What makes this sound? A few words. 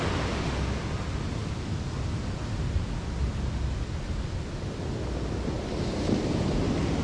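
ocean surf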